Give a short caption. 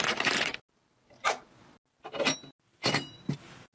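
Handling noises.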